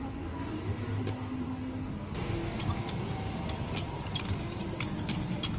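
Steady background traffic rumble. After about two seconds, a run of sharp metallic clicks and knocks comes from a metal hand-lever juice press being worked on halved fruit.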